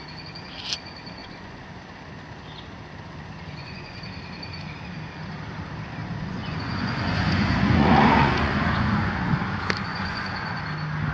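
A vehicle passing by, its noise swelling to a peak about seven and a half seconds in and then fading away.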